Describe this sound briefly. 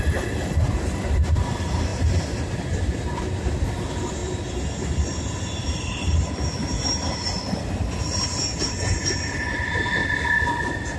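Loaded freight train of covered hoppers and tank cars rolling across a steel trestle bridge: a steady low rumble broken by frequent clunks of wheels over the rail joints, with wheel squeal in long high whines that come and go.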